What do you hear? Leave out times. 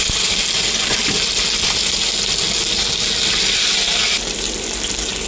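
Marinated rupchanda fish steaks sizzling in hot oil on a flat tawa.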